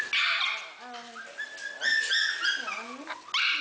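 Four-week-old Havanese puppies whimpering and yipping in short, high-pitched cries. Two loud breathy bursts come in, one near the start and one near the end.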